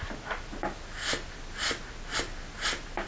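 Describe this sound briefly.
Giyo GF04 floor pump being worked by hand.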